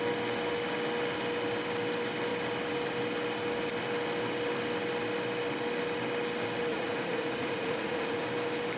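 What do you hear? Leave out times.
Stationary British Rail Class 92 electric locomotive standing with its on-board equipment running: a steady mechanical whir with a constant mid-pitched whine over a hiss, with no engine rumble.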